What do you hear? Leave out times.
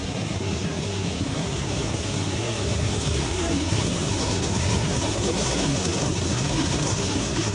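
Freight train of covered hopper cars rolling past, a steady rumble and clatter of wheels on the rails.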